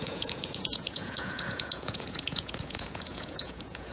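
Wooden stir stick scraping and clicking against the inside of a small glass jar as it stirs up settled marbling paint, in quick irregular ticks, with one sharper click about three seconds in.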